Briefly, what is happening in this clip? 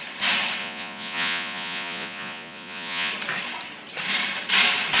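A wire pet cage rattling and clattering in irregular bursts as a dog and a rabbit scuffle inside it.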